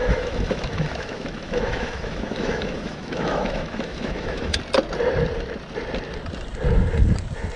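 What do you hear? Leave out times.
Mountain bike riding over a grass-and-dirt trail.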